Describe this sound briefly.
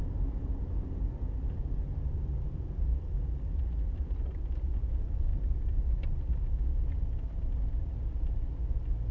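A car driving slowly on a paved road: a steady low rumble of engine and tyre noise, with the engine note wavering slightly.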